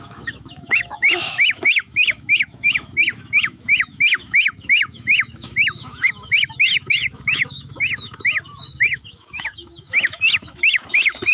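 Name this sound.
poultry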